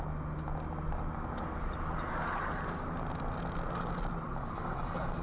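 Car engine and road noise while driving: a steady low hum under a rushing haze that swells about two and a half seconds in.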